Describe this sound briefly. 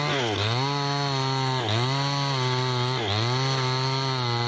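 Stihl chainsaw ripping lengthwise through an old coconut-palm trunk, running hard under load.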